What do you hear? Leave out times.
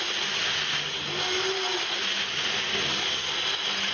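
Angle grinder cutting into a concrete wall under steady load: a continuous high whine and grinding.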